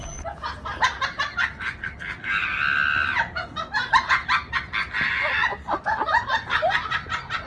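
A person laughing hard in rapid, high-pitched bursts, with a longer held squeal about two and a half seconds in; it cuts off suddenly just before the end.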